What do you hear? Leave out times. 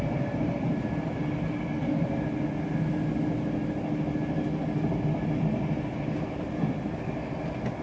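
Interior running noise of an InterCity 225 Mark 4 coach at speed: a steady rumble of wheels on rail with a faint, steady high whine.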